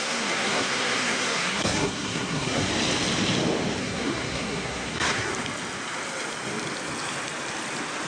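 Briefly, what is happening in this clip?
Heavy rain pouring onto a flooded street, a steady hiss.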